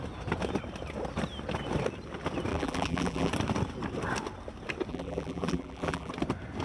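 Rustling with irregular knocks and slaps as a wet keepnet and weigh sling full of fish are handled and emptied.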